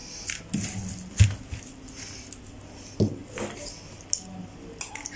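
Hands squeezing and turning a moist raw rice, tomato and herb stuffing on a ceramic platter: soft squishing with a few scattered light clicks and knocks.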